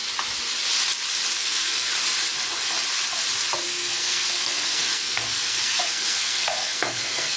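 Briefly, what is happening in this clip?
Chopped onions and sliced mushrooms sizzling in hot oil, a steady hiss, with wooden spoons clicking and scraping against the pot and frying pan as they are stirred.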